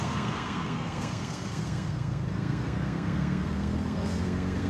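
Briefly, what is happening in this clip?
Street traffic: motorbike and car engines with steady road noise, heard while riding along in an open cycle rickshaw.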